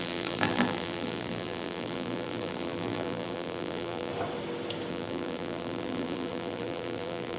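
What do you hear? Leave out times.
Egg-and-flour flatbread batter poured into a hot oiled nonstick frying pan: a few light clinks of a ladle against the bowl.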